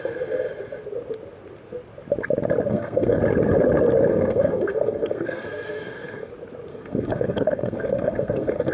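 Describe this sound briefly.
Scuba diver breathing through a regulator underwater: a short hiss on each inhale.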